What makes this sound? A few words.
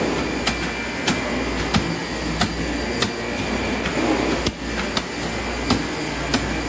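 nail gun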